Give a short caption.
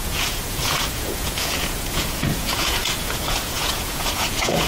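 Tarot cards being shuffled.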